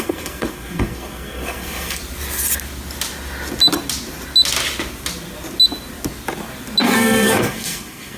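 Computerised embroidery machine: four short high beeps from its touchscreen keys, then about six and a half seconds in its embroidery arm motor runs briefly, moving the hoop into position.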